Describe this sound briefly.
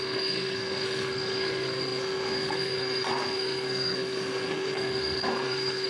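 Steady hum with a constant high whine over hiss, broken by a few faint brief sounds.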